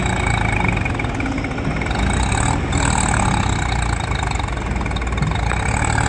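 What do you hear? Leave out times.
Swaraj 855 4x4 tractor's three-cylinder diesel engine running steadily.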